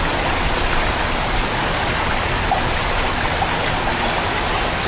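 River water rushing, a steady, even rush of flowing current.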